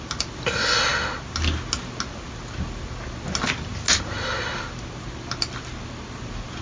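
Scattered computer mouse clicks, about eight of them, quiet apart from one sharp, loud click about four seconds in.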